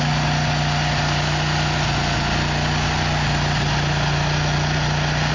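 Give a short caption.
Kohler Command Pro 27 hp V-twin gas engine of a Boxer Brute 427 mini skid steer running steadily at working speed.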